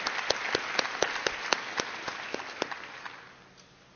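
Audience applauding, with single sharp claps standing out above it about four times a second. The applause dies away about three and a half seconds in.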